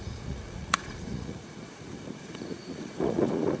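A single sharp crack about half a second in, over a steady low rumble of wind on the microphone.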